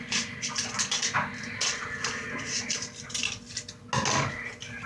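Scissors snipping and a paper cupcake liner crinkling as it is cut and folded by hand, a string of small, irregular clicks and rustles. About four seconds in comes one loud, short sound.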